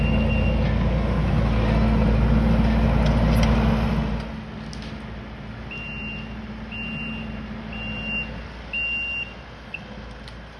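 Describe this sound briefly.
Kubota compact track loader's diesel engine running steadily.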